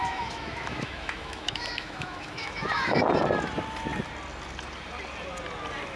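Indistinct voices of people nearby talking outdoors, with one louder voice about three seconds in.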